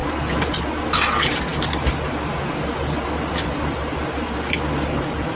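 Small clicks and taps of camera parts and a screwdriver being handled during reassembly: a quick cluster of clicks about half a second in, then two single clicks later, over a faint steady low hum.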